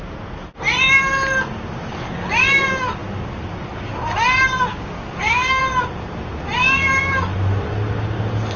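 Recorded cat meows played through a smartphone's speaker: a regular run of about six drawn-out meows, each rising then falling in pitch, one every one to two seconds. The sound cuts out briefly just before the first meow, about half a second in.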